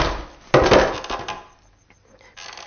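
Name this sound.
door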